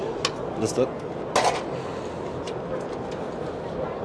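Folding legs of an aluminium miter-saw stand being folded away: a few short clicks and knocks, with the loudest clatter about one and a half seconds in. Trade-hall crowd chatter runs underneath.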